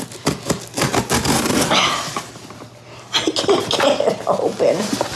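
Cardboard shipping box being handled and pried at, its glued flaps scraping and clicking in short irregular bursts, with a quieter pause about halfway through.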